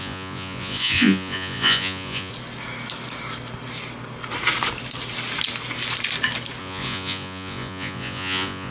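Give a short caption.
Cooked crab shell being cracked and pulled apart by hand, with close-miked chewing and biting between.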